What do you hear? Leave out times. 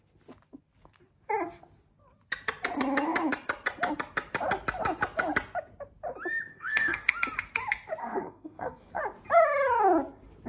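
Young Labrador puppies whimpering and squealing.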